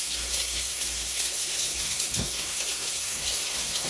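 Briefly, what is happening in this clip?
Shredded potato pancake frying in oil in a nonstick pan: a steady sizzle with many small crackles, over a low steady rumble.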